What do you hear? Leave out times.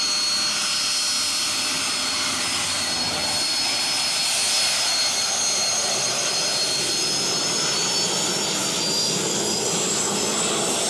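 Helicopter gas turbine engine in a van on a test run, with a loud high-pitched whine over a steady rushing noise.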